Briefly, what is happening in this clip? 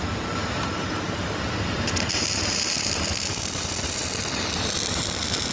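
Wire-feed (MIG-type) arc welding on steel plate.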